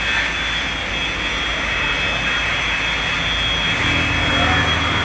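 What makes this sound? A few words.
machinery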